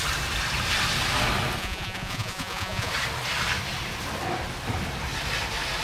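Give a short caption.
Fresh water from a hose spraying and splashing onto the metal floor of an aluminium boat bilge, a steady rushing hiss that shifts as the spray moves.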